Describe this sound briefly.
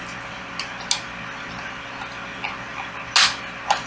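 Sharp plastic clicks and knocks from a New Bright R/C Baja toy truck being handled and turned over.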